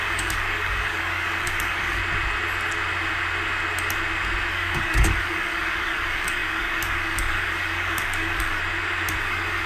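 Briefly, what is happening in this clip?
Steady hiss and low hum from the recording setup.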